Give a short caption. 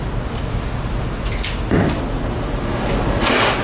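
Oxy-acetylene cutting torch being lit and burning.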